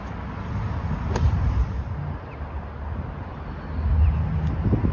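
Outdoor ambience dominated by a low wind rumble on the microphone that swells near the end, with a single faint click about a second in.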